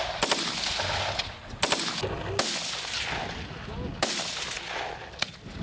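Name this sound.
gunshot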